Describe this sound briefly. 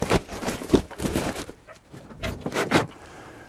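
Handling noise from a heavy hard-plastic tool case being shifted about: scattered knocks, clicks and rustling.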